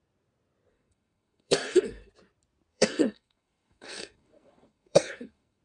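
A boy with a cold coughing four times, about a second apart, starting nearly two seconds in; the third cough is softer.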